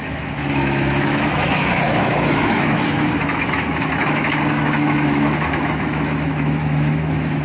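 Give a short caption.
Diesel engine of heavy earthmoving machinery running, its pitch rising and falling as the revs change.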